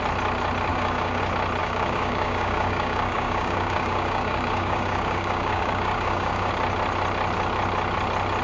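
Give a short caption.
A 5.9-litre 12-valve Cummins turbo diesel in a 1995 Dodge Ram 3500 idles steadily. It is running on freshly installed injectors that have just come back from testing.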